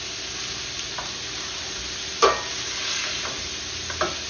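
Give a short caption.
Shrimp sizzling in butter in stainless steel skillets, cooking until they turn red.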